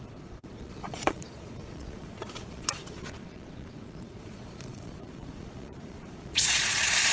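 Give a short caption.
Dry spice shaken from a shaker onto raw steaks in short bursts, among scattered sharp clicks.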